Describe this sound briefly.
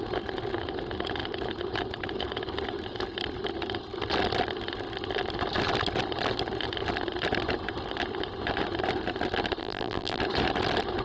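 Mountain bike riding down a rough gravel track: tyres crunching over the stones and the bike and camera mount rattling continuously with the bumps.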